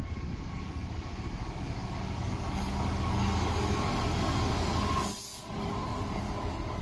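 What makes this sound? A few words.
freight train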